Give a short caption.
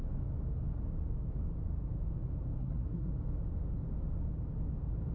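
Steady low drone of a Mercedes-Benz Actros truck at motorway speed, heard inside the cab: engine and tyre noise with a faint constant whine.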